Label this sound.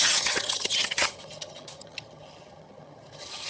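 booster pack wrapper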